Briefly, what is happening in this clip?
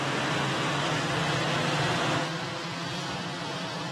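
A pack of IAME X30 125cc two-stroke kart engines racing.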